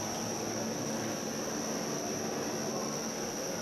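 Steady background hiss with a constant high-pitched whine running through it: the room's background noise, with no speech.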